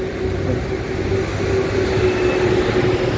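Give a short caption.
A passing vehicle: a steady hum with a held tone grows louder.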